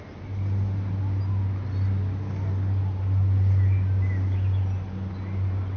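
A steady low motor hum, like an engine running, that comes in about half a second in.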